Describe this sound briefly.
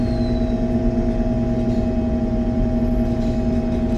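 Onboard sound of an MAN Lion's City G NG 313 CNG articulated city bus with Voith automatic gearbox: a steady engine and drivetrain drone with a constant higher tone over it, holding even with no change in pitch.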